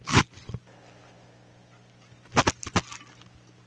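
A person drinking from a bottle: a short sip about a third of a second in, then a quick run of four or five gulps around the three-second mark.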